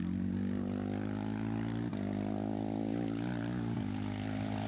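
Steyr-Puch TR II hillclimb racer's two-cylinder boxer engine, with valvetrain parts from a KTM LC4 bike engine, revving hard at full throttle. Its pitch climbs over the first second, then holds high and wavers.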